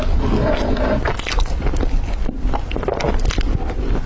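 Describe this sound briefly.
Close-miked mouth sounds of a person chewing soft cream-filled bread coated in meat floss: irregular wet smacks and squishy clicks, over a steady low rumble.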